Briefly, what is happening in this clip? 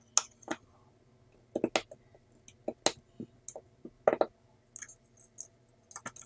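Irregular small clicks and taps of iPhone 16e parts being pressed and snapped into the phone's frame by hand during reassembly, with a few sharper snaps among them.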